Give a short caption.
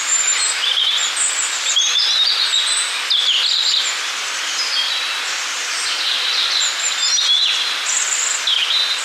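Spring birdsong chorus: several small songbirds singing in quick trills and short chirping phrases, overlapping and coming one after another, over a steady background hiss.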